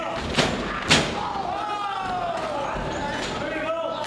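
Two sharp slams on a wrestling ring about half a second apart, the second louder, as the wrestlers go down onto the mat, over shouting spectators.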